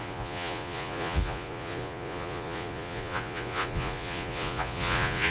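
Foil-faced bubble insulation window cover rustling and crinkling as it is pressed into a van's rear door window, with a few soft taps. Under it runs the steady whir of an electric tower space heater's fan.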